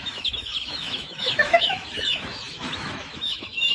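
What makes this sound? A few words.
chicks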